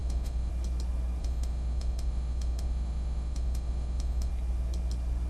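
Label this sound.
computer mouse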